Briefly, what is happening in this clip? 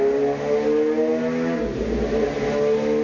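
A 2016 Suzuki GSX-R 750's inline-four, breathing through an M4 shorty slip-on with the catalytic converter deleted, running on a dyno.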